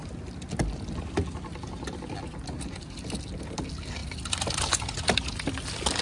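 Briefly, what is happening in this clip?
Water lapping and sloshing against a floating plastic pontoon, with scattered taps and knocks from mute swans pecking and shuffling on its surface.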